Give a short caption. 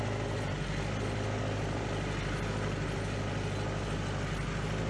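A 1956 Case 300 tractor engine running steadily under load while it pulls a moldboard plow.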